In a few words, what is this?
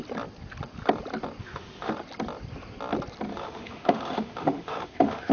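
sculling oar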